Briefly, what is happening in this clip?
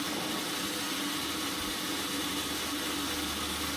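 Band sawmill running, its blade cutting lengthwise through a teak slab with a loud, steady noise.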